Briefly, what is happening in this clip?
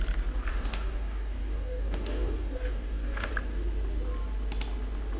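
Computer keyboard keystrokes and mouse clicks: sparse, irregular sharp clicks as keyboard shortcuts and mouse buttons are pressed, over a steady low hum.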